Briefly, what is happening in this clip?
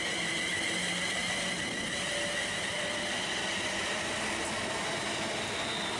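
Class 350 electric multiple unit running past the platform and away.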